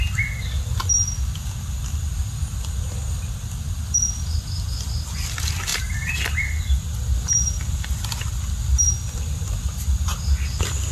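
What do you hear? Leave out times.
Outdoor ambience: a steady low rumble.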